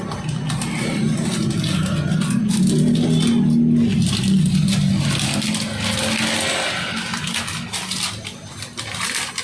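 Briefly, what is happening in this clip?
Plastic packaging crinkling and rustling as a chrome fuel-tank cover is unwrapped and handled, with scattered small clicks and scrapes over a low background rumble.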